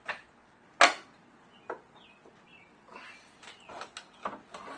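Knocks and clunks of a Jeep Wrangler JK's Rubicon rock slider being pulled free by hand once its nuts and bolts are out. Three separate sharp knocks come first, the loudest about a second in, followed near the end by a run of quicker clicks and scraping as it comes away.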